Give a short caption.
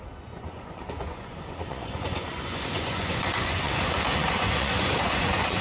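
A JR Shikoku 2700 series diesel express train passes, its engines running and its wheels clicking over the rail joints.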